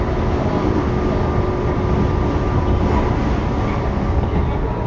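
Tobu 9000 series electric train running at steady speed, heard from on board: an even rumble of wheels and running gear with a faint steady hum of motor tones.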